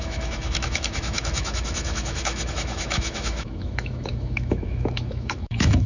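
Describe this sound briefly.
Hard cheese being grated on a flat rasp grater.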